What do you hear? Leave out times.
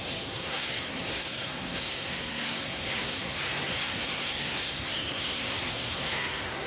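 Large shop drum fan blowing, a loud steady rush of air with a faint motor hum.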